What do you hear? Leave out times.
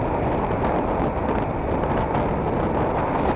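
Steady wind rush on the microphone of a KTM RC 390 motorcycle cruising at about 70 km/h, mixed with the bike's engine and road noise.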